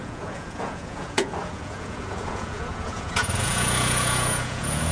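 Busy street-market noise with a sharp clack about a second in. Then, from about three seconds in, a motor vehicle's engine running close by, with a steady high whine over it.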